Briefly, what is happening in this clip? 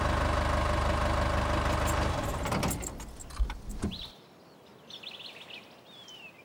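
A game-drive vehicle's engine running steadily.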